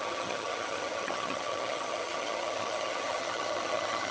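Induction heater built from a converted welding inverter running steadily at low power: a steady fan-like hiss with a few faint steady tones over it. A light tap just under one and a half seconds in.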